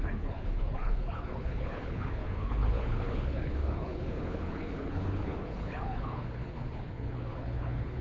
Nanjing E. Rd., Taipei City - Walking on the road
Walking on the road, Traffic Sound, Noon break